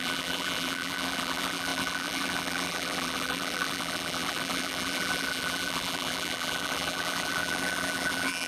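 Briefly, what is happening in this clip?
CNC router spindle cutting a SIP panel, a steady high whine over the rush of its dust extraction.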